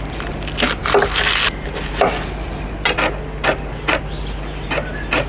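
Kitchen knife dicing a red onion on a wooden cutting board: a run of uneven chops, roughly two a second, with one longer cutting stroke about a second in.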